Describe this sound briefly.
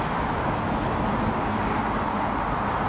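Eurofighter Typhoon's twin Eurojet EJ200 turbofans running steadily at taxi power, a continuous jet rush.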